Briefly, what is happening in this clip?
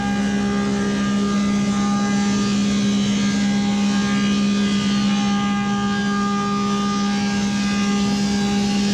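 Woodmaster 725 planer with a helical cutterhead running steadily.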